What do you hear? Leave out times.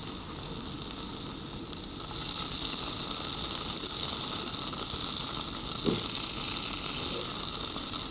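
Bacon rashers sizzling in a frying pan on a portable gas camping stove as they are turned with a fork.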